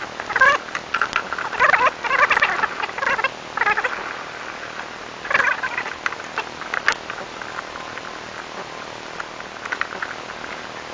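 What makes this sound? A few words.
impact wrench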